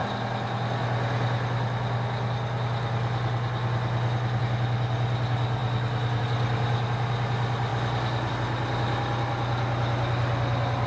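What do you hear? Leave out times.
Fire truck's Detroit Diesel engine idling steadily.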